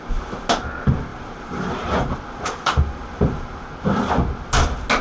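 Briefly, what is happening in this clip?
Irregular knocks and thumps of a person scrambling up and dropping back down inside a bathtub-shower.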